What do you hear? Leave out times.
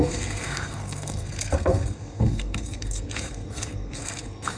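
A spatula stirring and pressing a wet, sticky glutinous rice mixture, making squelching sounds and a run of small clicks and scrapes against the pan and bowl, with a few louder knocks.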